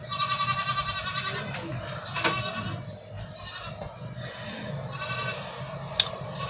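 An animal calling four times in the background, each a high, wavering cry of up to about a second, the first the longest; a sharp click sounds just before the last call.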